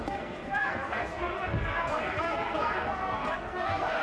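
Boxing arena crowd: many voices shouting and chattering at once, with a few dull thuds of gloved punches landing.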